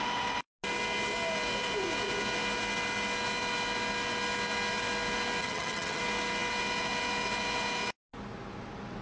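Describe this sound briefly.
Glowforge laser cutter's fans spinning up.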